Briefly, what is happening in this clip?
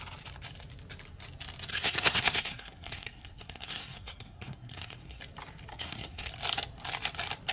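Instant cup noodle packaging being handled: the paper-and-foil lid is peeled back and a seasoning sachet is torn open and shaken over the noodles, crinkling and tearing in several louder spells.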